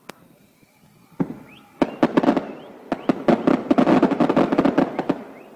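Aerial fireworks bursting overhead: a single bang about a second in, then a rapid crackle of many sharp pops for about three seconds as the shell's crackling stars go off, dying away near the end.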